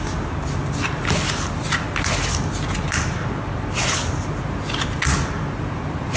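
Playing cards being drawn one at a time from a clear plastic baccarat card shoe and laid onto a felt table while dealing a hand: several short sharp card snaps and brief sliding hisses, the loudest snap about five seconds in.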